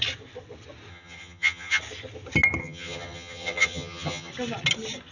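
Steel bricklaying trowel scraping and tapping cement mortar against brickwork, with a sharp knock a little under two and a half seconds in.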